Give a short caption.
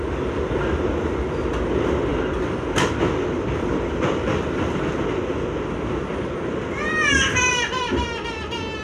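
R62A subway car running through a tunnel at speed, heard from inside the car: a steady rumble of wheels and running gear, with wheels clicking over rail joints and a few louder knocks.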